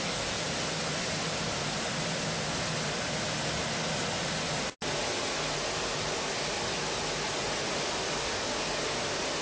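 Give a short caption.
Steady, loud, hiss-heavy running noise from a dal color-sorting machine line, with a faint low hum beneath.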